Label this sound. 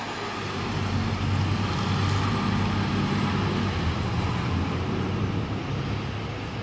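fire truck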